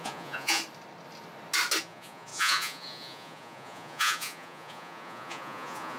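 Large aluminium pots and their metal handles knocking and clanking as they are handled: four sharp clanks spread over a few seconds, some with a brief ring. A soft hiss builds near the end.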